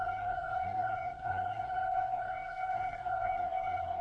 大肚合興宮, Dadu Dist., Taichung City - In front of the temple square
near the railroad crossing, Bird call, Traffic sound, The train passes by, In front of the temple square
Zoom H2n MS+ XY
Taichung City, Taiwan